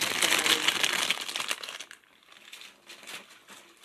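Plastic LEGO polybag crinkling loudly for about two seconds as it is searched for leftover pieces, then only faint light clicks.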